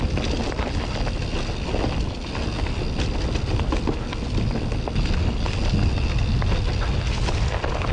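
Orbea Oiz mountain bike rolling along a dirt singletrack, heard as a steady rumble of wind on the microphone with many small rattles and clicks from the tyres and bike over the rough trail.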